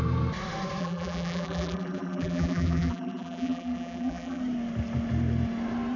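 FPV mini quad's brushless motors and 5-inch three-blade props whining in flight, picked up by its onboard GoPro. The whine is mostly steady and steps up slightly in pitch about two seconds in, with a deeper hum that swells three times.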